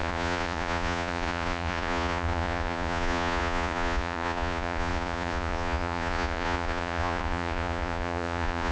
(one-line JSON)
{"title": "Rue Saint-Julien, Plouhinec, France - Summer night in Brittany", "date": "2018-07-29 22:00:00", "description": "Recorded during a warm summer night in Audierne. You can hear crickets and the waves as the sun has completely settled down.", "latitude": "48.01", "longitude": "-4.54", "altitude": "7", "timezone": "Europe/Paris"}